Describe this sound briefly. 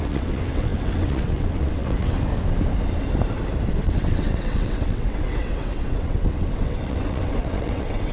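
Double-stack intermodal container cars of a freight train rolling past close by: a loud, steady rumble of steel wheels on rail with clickety-clack over the joints.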